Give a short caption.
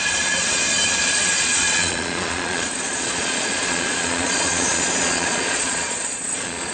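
Open freight gondola wagons of a long freight train rolling past, their wheels squealing over the rails in a steady high tone over the rolling rumble.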